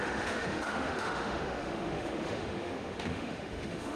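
Sports-hall background with a few scattered light taps and clicks, mostly in the first second and one more near the end, and a trace of a voice at the very start.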